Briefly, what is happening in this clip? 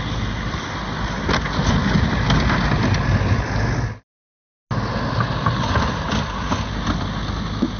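Six-wheeled Hunter WOLF unmanned ground vehicle's engine running steadily.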